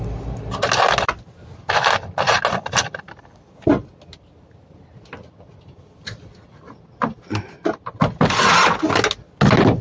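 Plastic parts of an air conditioner indoor unit being handled and fitted together: irregular rustles, clatters and clicks with short pauses between them, and a louder knock about nine and a half seconds in.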